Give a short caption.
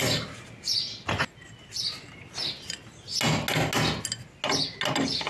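Steel spanner clicking and clinking on a nut and a steel plate as a bearing bolt is tightened, in irregular clusters of sharp metal knocks. Small birds chirp faintly between them.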